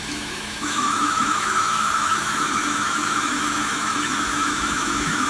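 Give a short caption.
Bathroom sink tap running.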